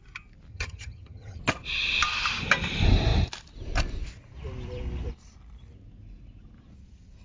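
Light metallic clicks as a small portable camping gas stove's folding pot supports are handled. Then an instant-noodle packet's plastic wrapper crinkles and tears open for about two seconds, followed by faint handling noise that cuts off suddenly near the end.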